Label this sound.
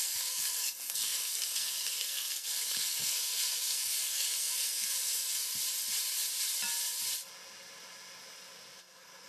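frying pan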